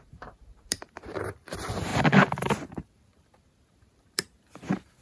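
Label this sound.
string lights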